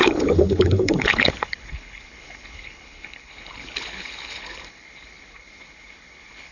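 Water splashing and sloshing loudly against a waterproof action camera at the waterline for about two seconds, then fading to soft lapping.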